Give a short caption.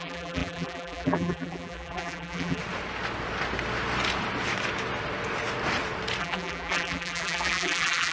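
Hands rubbing and smearing wet mud and white paint across large boards.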